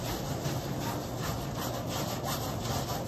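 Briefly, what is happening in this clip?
A gloved hand rubbing and smearing wet acrylic paint across a large stretched canvas, in continuous back-and-forth strokes.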